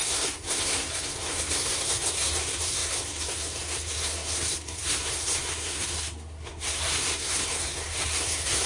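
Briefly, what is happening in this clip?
Kitchen work sounds: a steady hiss broken by a few short pauses, over a low steady hum.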